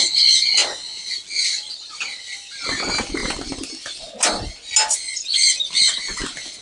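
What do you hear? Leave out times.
Domestic pigeons' wings flapping as the flock is let out of its loft and takes off in flurries.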